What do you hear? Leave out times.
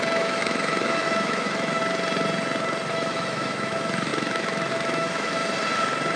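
Eurocopter AS 365 N2 Dauphin helicopter running on the ground on its twin Turbomeca Arriel turboshaft engines. A steady high turbine whine holds one pitch over the rotor and engine noise.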